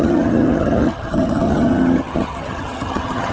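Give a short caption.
Dirt bike engine revving up and down under the rider's throttle.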